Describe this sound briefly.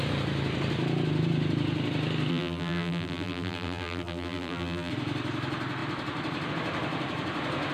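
Road vehicles passing, over a steady hum.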